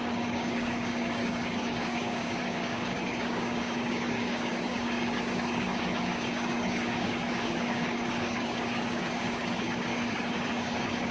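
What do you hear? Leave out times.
Steady machinery noise of a ship's engine room with its plant running: an even, unbroken wash of noise with a steady low hum.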